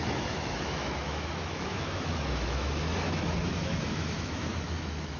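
Rushing, splashing water from an SUV ploughing through deep floodwater, its bow wave surging steadily, with the engine's low drone underneath.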